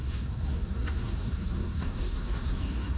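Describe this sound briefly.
Summer outdoor ambience: a steady drone of insects over a low rumble.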